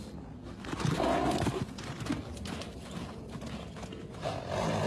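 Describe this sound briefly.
Arabian horse moving loose in a sand pen.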